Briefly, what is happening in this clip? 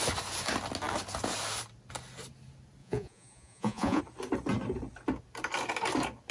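Packaging being handled: plastic and paper crinkling, tearing and scraping in a dense run of irregular rustles and sharp clicks.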